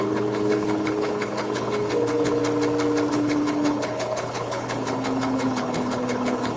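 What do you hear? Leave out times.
Experimental film soundtrack.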